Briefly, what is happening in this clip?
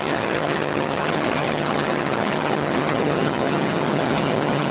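Recorded ocean surf playing through loudspeakers built into a sculpture: a steady wash of wave noise.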